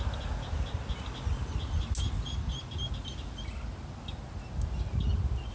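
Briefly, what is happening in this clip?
Ducklings peeping, many short high peeps repeated in quick runs, over a low rumble on the microphone.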